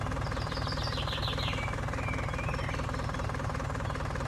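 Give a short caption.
Tractor engine running steadily.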